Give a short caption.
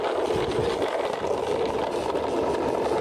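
Plastic wheels of a hand-pushed toy articulated bus rolling along a rough concrete wall top: a steady rolling rumble and rattle.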